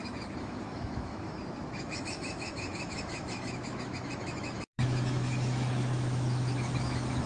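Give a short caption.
Great spotted woodpecker nestlings begging from inside the nest hole: a continuous, fast, high-pitched chatter of repeated calls.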